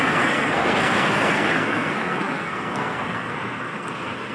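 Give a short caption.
Road traffic passing on the highway.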